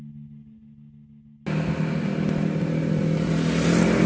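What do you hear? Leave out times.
Steady low hum of an engine running.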